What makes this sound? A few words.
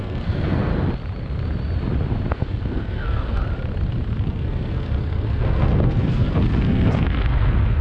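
wind noise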